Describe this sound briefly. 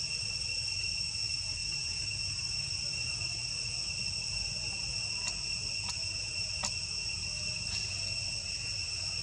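Forest insects droning: a continuous, steady, high-pitched buzz with a low rumble underneath.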